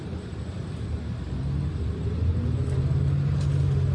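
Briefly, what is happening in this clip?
City transit bus running along the road, heard from inside near the front: a steady low engine and road rumble.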